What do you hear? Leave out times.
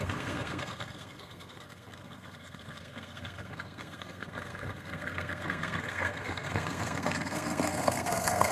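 Small diesel-outline miniature railway locomotive hauling a van approaching and passing close by.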